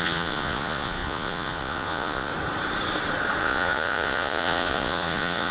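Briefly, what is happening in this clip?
Motorcycle running over loose gravel.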